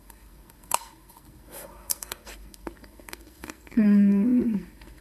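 Biting into and chewing a chocolate-coated Magnum ice cream bar close to the microphone: a sharp crack of the chocolate shell about a second in, then small crackling chewing sounds, and a short hummed "mmm" near the end.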